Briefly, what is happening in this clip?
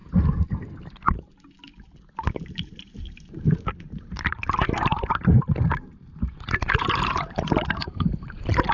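Water gurgling and splashing around the microphone, with many short knocks.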